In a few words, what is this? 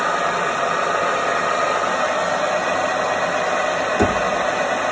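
drilling machine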